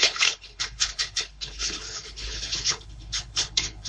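Foam ink blending tool rubbed over the folded edges of a paper envelope in quick, scratchy strokes. A low steady hum sits underneath from about a second in.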